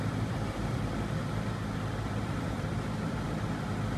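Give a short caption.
Cessna 172's piston engine and propeller running steadily, a loud drone heard inside the cabin.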